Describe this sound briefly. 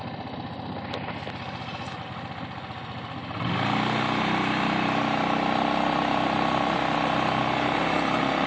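Quad bike engine running under way.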